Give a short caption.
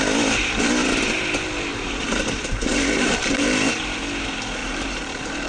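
Dirt bike engine revving up and falling back again and again as it is ridden off-road.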